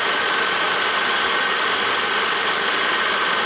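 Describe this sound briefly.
Film projector running.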